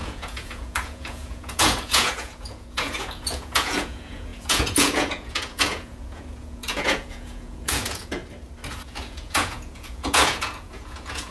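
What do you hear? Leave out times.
Plastic retaining pieces being pried off the edge of an LCD TV panel while the panel is handled, giving irregular clicks, knocks and scrapes.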